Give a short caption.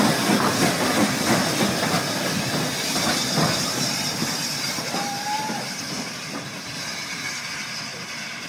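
BR Standard Class 5 4-6-0 steam locomotive No. 73096 pulling away, its exhaust chuffs quickening as it gathers speed, with steam hissing at the cylinders. The beats fade into a steady hiss as it draws off.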